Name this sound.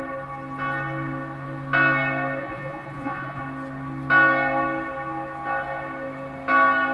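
church bell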